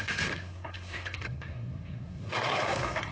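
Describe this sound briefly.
Dried peanuts rattling and clicking as hands stir and scoop them on a metal baking tray, with a faint steady hum behind.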